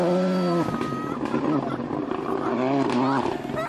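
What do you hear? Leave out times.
Volkswagen Polo rally car driven hard on a gravel stage: the engine revs up and down through gear changes, and gravel hisses and sprays under the tyres. Mid-way the engine pitch climbs.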